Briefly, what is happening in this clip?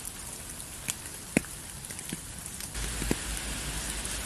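Steady rain hissing, with individual drops ticking sharply here and there.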